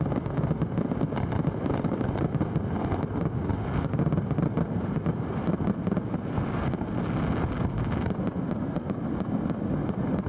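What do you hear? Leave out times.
Fireworks finale: a nonstop barrage of shells launching and bursting.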